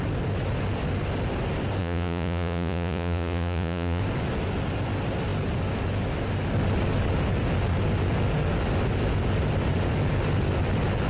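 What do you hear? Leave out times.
Steady roar of a heavy bomber in flight: rushing air over a low engine drone.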